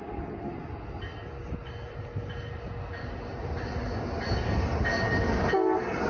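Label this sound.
passenger train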